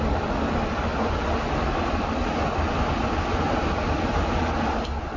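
Electric fan running at full speed on plain 220 V mains: a steady rush of moving air with a low rumble underneath, easing off near the end.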